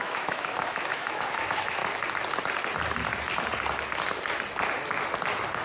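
A crowd applauding, many hands clapping irregularly, with the applause dying away near the end.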